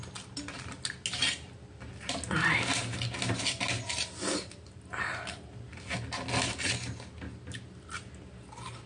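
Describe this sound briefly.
Fork and knife clinking and scraping on a metal plate while cutting breaded chicken, many short sharp clicks scattered throughout.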